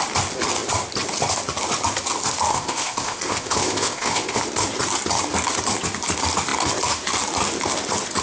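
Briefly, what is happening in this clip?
Horses' hooves clip-clopping steadily on a packed gravel trail.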